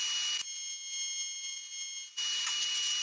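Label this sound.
TIG welder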